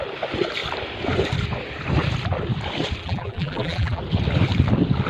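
Wind buffeting the microphone in uneven low gusts over open water, with water lapping and sloshing underneath.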